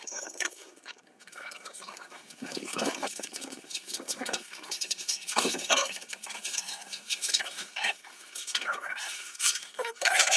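Scattered metallic clinks and knocks as a steel tractor bumper frame is handled and fitted, mixed with short high squeaks and chirps.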